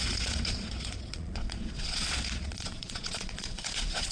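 Small plastic packaging bags crinkling and crackling irregularly as they are handled.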